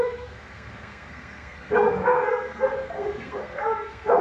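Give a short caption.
Dogs barking and yipping in a shelter kennel, in three loud bouts.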